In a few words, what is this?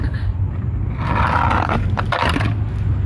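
plastic sheet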